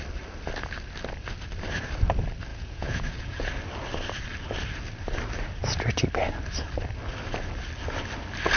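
Footsteps of someone walking on an asphalt road, irregular scuffs and light clicks over a low rumble on the body-worn camera's microphone.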